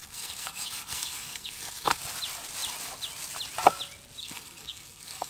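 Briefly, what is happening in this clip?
Gloved hands working marinade into raw chicken legs on a metal tray, with a few sharp taps against the tray.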